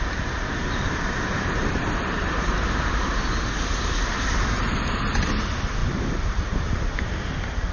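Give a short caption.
Steady wind rumble on a cycling action camera's microphone, with the hiss of bicycle tyres on a wet road.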